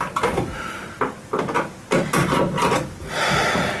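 A boiler's inner cover panel being worked loose and pushed back by hand: several short knocks and clacks, then a scraping rub near the end.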